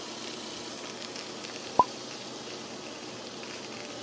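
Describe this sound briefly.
Steady sizzling hiss of chicken pieces cooking in a foil pan on a charcoal grill.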